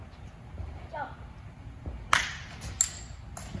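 Low steady rumble of a large hall with brief, quiet speech. Two sharp clicks come a little under a second apart, just past halfway through; the first is the louder.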